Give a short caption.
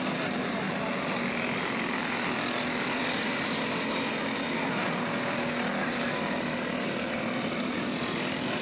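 Several small single-cylinder racing go-kart engines running hard together on a dirt oval, a steady overlapping drone of engines as the karts circle.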